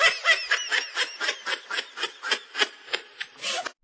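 High-pitched laughter, a rapid unbroken string of cackling "ha"s at about seven a second, which cuts off near the end.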